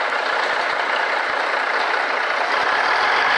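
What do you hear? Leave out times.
Cummins six-cylinder diesel engine of a Versatile 875 tractor, fed by its PT fuel pump, running steadily.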